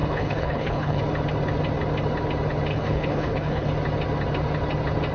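Truck engine idling: a steady low hum with a light tick about four times a second.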